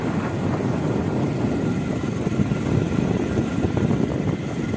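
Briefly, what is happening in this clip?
Motorcycle running along a road at riding speed.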